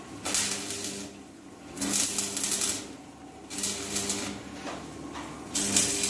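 Electric arc welding on steel cage bars: the arc crackles and sizzles in about four short bursts of roughly a second each, with a low electrical buzz under each burst.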